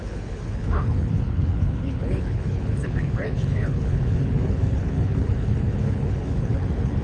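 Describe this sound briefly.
Road and tyre noise heard from inside a moving car's cabin, a steady low rumble.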